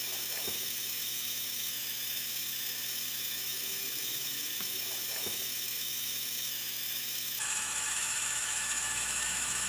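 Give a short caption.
Plastic Technic gears and gear train of a Lepin 20005 toy mobile crane (a copy of Lego 42009), turned by hand to raise the boom, making a steady whirring, ratcheting clatter.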